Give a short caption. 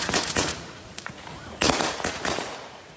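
"LA Night" consumer fireworks cake firing: a rapid string of shot launches and aerial bursts with dense crackling.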